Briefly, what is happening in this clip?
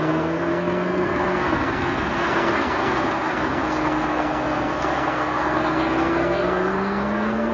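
Supercar engines revving hard as the cars accelerate past one after another, the engine note climbing in pitch through the gears several times with sudden drops at the shifts.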